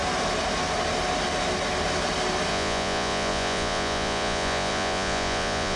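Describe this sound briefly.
Forage harvester and tractor engines running steadily while chopping maize: a loud, continuous heavy-machine drone with a few constant tones.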